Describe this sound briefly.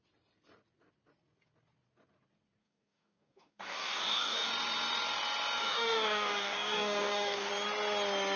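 Handheld electric router running and cutting along a wooden board, its whine dipping and rising in pitch as the bit meets the wood.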